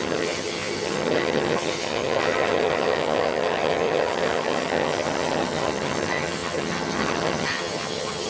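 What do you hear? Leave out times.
Freight cars, mostly tank cars, rolling past close by on curved track.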